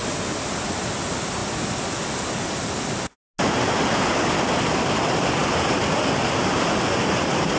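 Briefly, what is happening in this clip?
Rushing floodwater of a rain-swollen creek pouring over rocks: a steady, loud rush of water.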